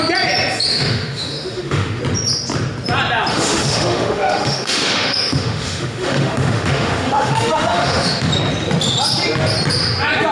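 Basketballs bouncing on a hardwood gym floor, with short high sneaker squeaks and players' indistinct shouts, all echoing in a large gym.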